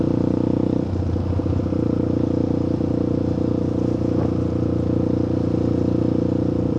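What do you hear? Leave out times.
Single-cylinder off-road engine running under way, steady.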